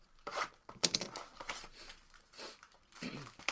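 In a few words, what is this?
card packaging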